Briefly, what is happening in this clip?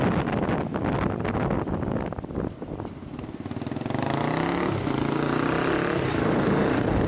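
Motorcycle engine heard from the rider's seat, with wind rushing over the microphone.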